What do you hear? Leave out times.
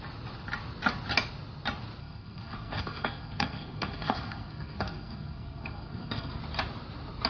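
Irregular light metal clicks of an open-end wrench shifting on a nut welded to a snapped intake-manifold bolt, as the lubricated bolt is slowly worked back and forth to ease it out of the engine block.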